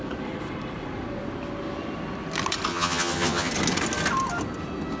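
Automatic ticket gate feeding two inserted paper tickets through its reader, a rapid mechanical clattering that starts about two and a half seconds in and lasts about two seconds.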